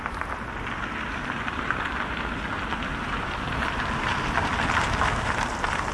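A vehicle passing by, its tyre hiss and low rumble growing louder to about five seconds in, then fading.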